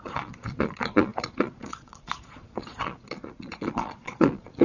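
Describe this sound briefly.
Close-up biting and chewing of a chunk of chalk coated in sour cream.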